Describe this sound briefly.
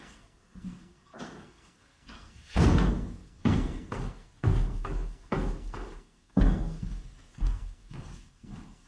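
Footsteps going down a staircase.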